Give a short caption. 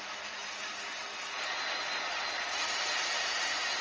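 A switch clicks on the EFCO portable gate-valve grinding machine, and its electric motor starts. It runs steadily with a high whine as the rotating head grinds the valve's seal seat.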